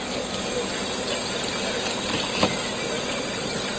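Steady hiss of water running, with one sharp tap about two and a half seconds in.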